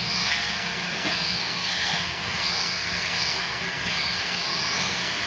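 Radio-controlled short-course trucks and buggies running on a dirt track: their motors give high whines that rise in pitch as the cars accelerate, several times over, above a steady noisy rush.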